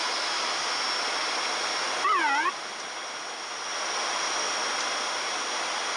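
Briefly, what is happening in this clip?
Steady cockpit noise of an ATR 72-600 turboprop on final approach: engines, propellers and airflow, with a steady high whine.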